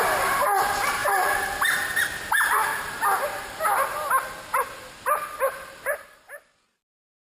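Hunting dogs barking and baying, about two barks a second, growing fainter and then cutting off abruptly about six seconds in. The pack is giving tongue on the trail of a wounded wild boar.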